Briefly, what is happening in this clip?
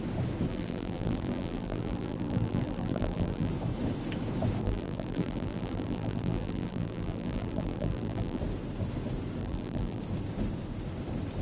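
Rain on a Tesla Model X's windshield and body, heard inside the cabin, with a steady low rumble of tyres on the wet road.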